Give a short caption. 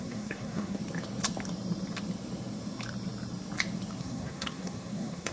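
Cats licking each other's fur close to the microphone: wet, irregular licking clicks of tongue on fur.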